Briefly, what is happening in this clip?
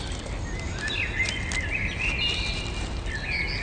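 A songbird singing in short phrases of high, sliding notes, in several separate bursts.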